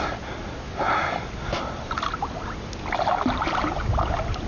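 A swimmer in open water blowing out hard breaths at the surface, twice near the start, then water splashing and churning as he ducks under, a little past halfway.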